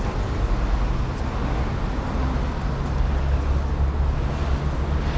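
Steady low rumble of busy city road traffic.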